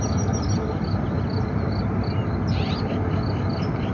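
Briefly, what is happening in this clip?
Forster's tern calling in short notes, some single and some in quick little runs, over a steady low background rumble.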